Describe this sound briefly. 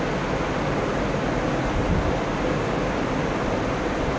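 Steady hiss of recording background noise with a faint steady hum, broken by a few soft, short low knocks.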